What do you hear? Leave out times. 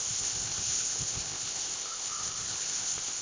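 Sky bike rolling along its high steel cable while being pedalled: a steady rushing hiss with a low rumble that comes and goes.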